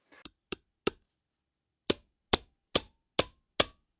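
A series of sharp knocks with dead silence between them. Three come unevenly in the first second or so. After a gap of about a second, a steady run of about two and a half knocks a second starts.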